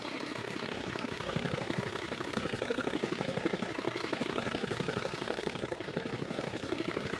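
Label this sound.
soil compactor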